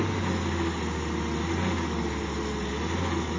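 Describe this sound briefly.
Diesel engine of a Caterpillar crawler excavator running, its note rising and falling in level as the hydraulics are worked.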